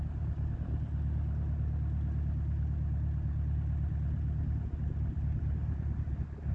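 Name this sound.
jet airliner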